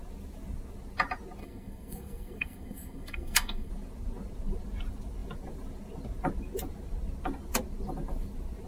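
A glass 12AX7-type preamp tube being worked into its nine-pin socket by hand: scattered light clicks and ticks of the pins and glass, heard several times, over a faint steady low hum.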